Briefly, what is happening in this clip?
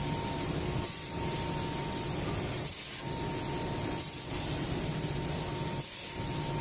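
Machinery running steadily with a loud hiss, a constant whine and a low hum, broken by a few brief dips.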